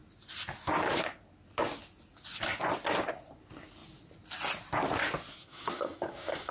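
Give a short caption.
Paper pages of a large bound notebook being turned and smoothed flat by hand.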